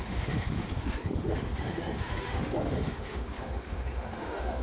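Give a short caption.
Loaded-car freight train of covered hopper cars rolling slowly past at close range: a steady rumble of wheels on rail with scattered clanks.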